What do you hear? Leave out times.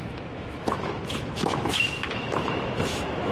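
Tennis ball struck back and forth with rackets on a hard court: a series of sharp hits and bounces.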